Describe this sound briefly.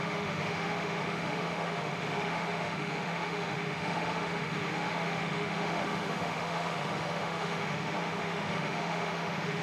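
Metal lathe running steadily, its motor and spinning chuck giving a constant hum with a thin steady whine.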